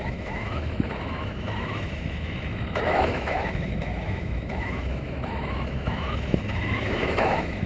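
Turnigy 1/16 electric RC buggy's motor whining in a run of short rising revs, about two a second, as the throttle is blipped. Two louder rushing bursts come about a third of the way in and near the end.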